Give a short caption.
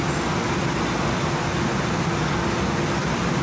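Steady cabin noise inside a Siemens S70 streetcar: an even rumble with a constant hum running through it.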